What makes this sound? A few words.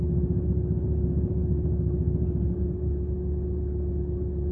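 engine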